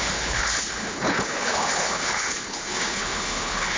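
Fibre laser cutting machine cutting 1.5 mm stainless steel sheet: a steady hiss from the cutting head. It surges briefly about a second in and again near three seconds.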